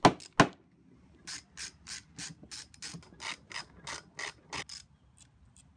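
Socket ratchet wrench working the side-cover nut of a chainsaw: three loud clicks, then about a dozen short ratcheting clicks, roughly three a second, stopping about four and a half seconds in.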